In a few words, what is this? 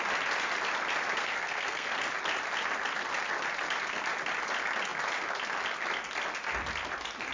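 audience applause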